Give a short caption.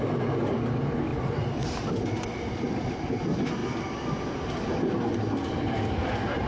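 JR East 209 series electric multiple unit running at speed, heard from the cab: a steady rumble of the wheels on the rails, with a few sharp clacks as the wheels pass over rail joints and pointwork.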